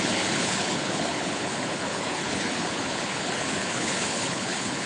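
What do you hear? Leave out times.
Pacific Ocean surf breaking and washing up a sandy beach.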